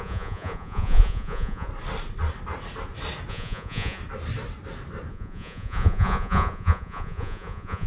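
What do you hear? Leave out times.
A dog panting during rough play, breath after breath, with a few dull thumps from the scuffle.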